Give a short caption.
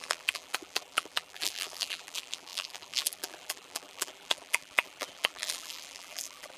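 Roasted shrimp shells cracking and crunching as the shrimp are peeled by hand and eaten.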